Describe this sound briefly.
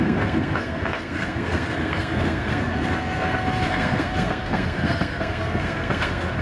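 Passenger train running along the line, heard from on board: a steady rolling rumble with the wheels clicking over the rail joints.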